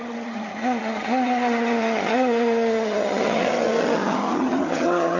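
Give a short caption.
Rally car engines on a tarmac special stage, each revved hard as the car approaches, the note rising and dropping repeatedly with gear changes and lifts and growing louder as it nears. Two approaches in turn.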